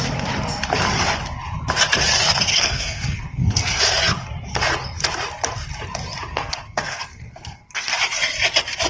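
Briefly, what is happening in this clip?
Wet cement slurry mixed with damp-proofing liquid being worked by hand in a round mixing basin: continuous squelching and scraping, with scattered sharp knocks.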